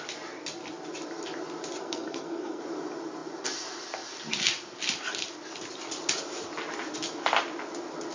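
A shiba inu and a bull mastiff play-fight over a rope toy with steady low whining vocal noises, and there are many sharp clicks and jingles from their metal chain collars. The loudest clicks come about four and a half and seven and a half seconds in.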